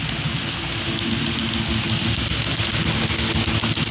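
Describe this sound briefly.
HO-scale model train with blue passenger coaches rolling along the track, its metal wheels clattering in quick clicks over the rail joints.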